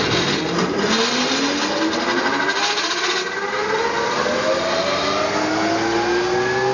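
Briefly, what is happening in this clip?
Sawmill machinery running with a dense, noisy clatter.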